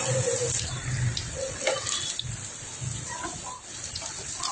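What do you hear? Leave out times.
Bread-crumbed chicken and bread patties sizzling and crackling as they shallow-fry in hot oil in a pan, with a steady hiss and irregular pops.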